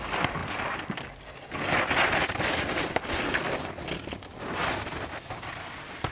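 Skis carving giant slalom turns on hard-packed snow: the edges scrape with a loud crackling hiss that swells with each turn, loudest about one and a half to two and a half seconds in.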